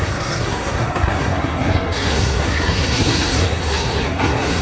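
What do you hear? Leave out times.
Norfolk Southern manifest freight train's tank cars and covered hoppers rolling past, a steady rumble with repeated wheel squeals and clanks.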